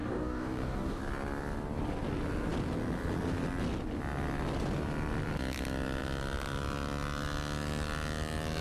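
Bajaj Pulsar 200 motorcycles' single-cylinder engines running hard at speed, with wind rushing over the microphone. The engine note sinks slowly, breaks off about four seconds in, then picks up and sinks again.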